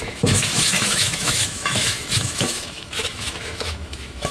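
Hands patting and turning a soft ball of potato yeast dough on a floured wooden board: a few soft thumps, the first about half a second in, among light rustling handling noise.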